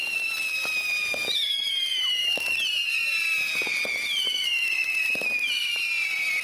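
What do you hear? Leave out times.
Ground fireworks launching glittering shots, each with a falling whistle.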